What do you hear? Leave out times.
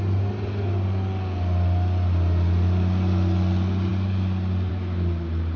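John Deere skid steer loader's diesel engine running hard, its revs rising and falling as it drives and lifts hay bale bundles.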